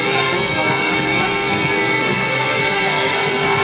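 Steady drone of race escort vehicles' engines, held at an even pitch with several constant tones, one tone rising slightly near the end.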